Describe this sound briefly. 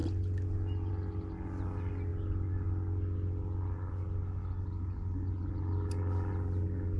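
Electric trolling motor on a kayak humming steadily, with a low, even rumble underneath.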